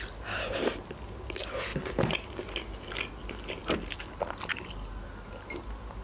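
Chewing and wet mouth clicks of someone eating a spoonful of instant noodles, irregular and scattered, with a sip from a mug near the end.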